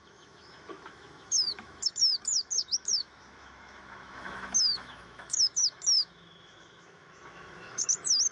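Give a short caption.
Caged white-eye of the Buxton's type (pleci buxtoni) singing.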